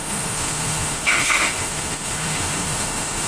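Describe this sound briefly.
Rib-eye steak searing in hot oil in a nonstick pan, with a steady sizzle.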